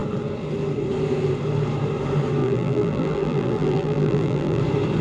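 A field of dirt-track crate modifieds racing in a pack, many V8 engines running together in one steady, dense drone.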